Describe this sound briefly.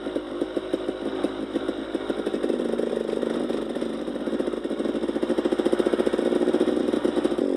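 Enduro dirt bike engine heard from the rider's helmet camera.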